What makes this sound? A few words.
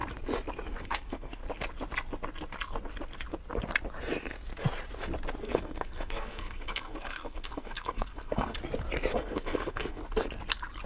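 chewing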